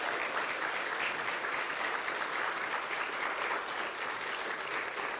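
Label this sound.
applause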